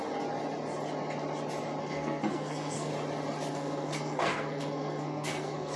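Steady hum inside a city bus cabin as the bus idles at a stop, with a single sharp knock about four seconds in.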